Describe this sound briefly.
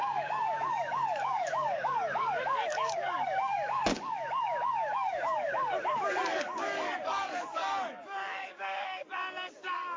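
Two or more vehicle sirens sounding at once, one in a fast yelp and another in a slower rising-and-falling wail. A few sharp bangs cut through.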